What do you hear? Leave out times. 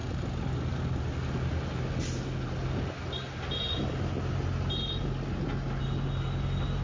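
Road traffic of motorbikes and a truck.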